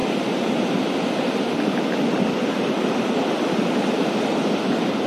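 Surf breaking along a sandy beach: a steady, unbroken wash of waves.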